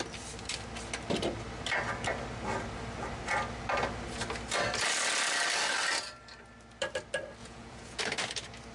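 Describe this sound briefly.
Scattered metal clinks, knocks and scraping from hands and tools fitting a new exhaust section (catalytic converter and resonator pipe) under a car.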